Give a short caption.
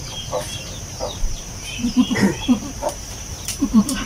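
A few short, soft low grunting calls from a doe goat tending her newborn kids, over faint chirping of small birds and a steady high whine.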